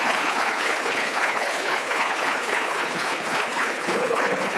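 Audience of seated children applauding steadily, many hands clapping at once.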